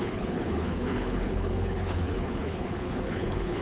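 A moving vehicle heard from inside its cabin: a steady low drone with a thin high whine that comes in about a second in and drops away about a second and a half later, and a few faint clicks.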